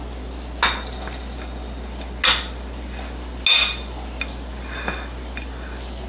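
Metal table knife and serving utensil clinking against ceramic plates: three sharp, ringing clinks about a second or so apart, the third the loudest, followed by a few light taps.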